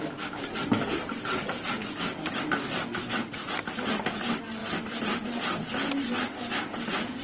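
Apples being grated on a hand grater into a metal pot in quick, even rasping strokes, several a second, for strudel filling.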